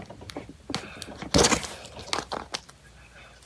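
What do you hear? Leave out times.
Scissors point picking and scraping at the shrink-wrap and plastic shell of a toy capsule ball. Scattered clicks and scrapes.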